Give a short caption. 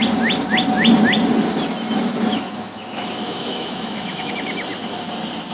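A songbird singing.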